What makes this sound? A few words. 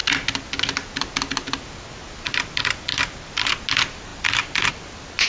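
mechanical keyboard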